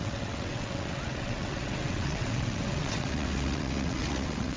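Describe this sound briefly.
Low rumble of a motor vehicle engine running nearby, with a faint steady tone over it.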